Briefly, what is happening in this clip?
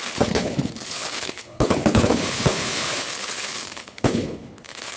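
Fireworks going off in quick succession.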